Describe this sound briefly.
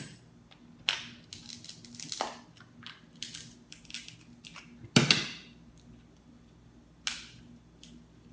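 Cooked Dungeness crab shell cracking and snapping as it is broken apart by hand and with a metal crab cracker: a dozen or so irregular sharp cracks.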